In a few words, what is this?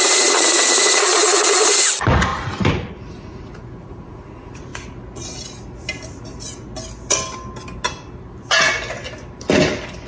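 hand mixer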